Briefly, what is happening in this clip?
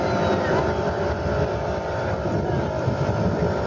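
Supercharged 5.4-litre V8 of a 2004 Ford SVT Lightning, tuned to 593 hp, making a full-throttle pull on a chassis dynamometer.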